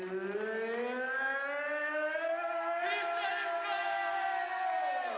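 A man's long, drawn-out siren-like wail into a microphone through the hall's PA: one sustained voice tone that rises slowly in pitch, holds, then slides down and dies away near the end.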